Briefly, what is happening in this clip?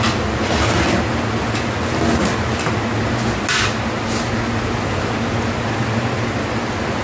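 Rotary cutter and acrylic ruler handled on a cutting mat while a strip of fabric is cut: soft scraping strokes.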